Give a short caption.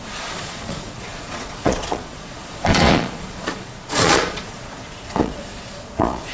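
A series of sharp knocks and bangs on a door.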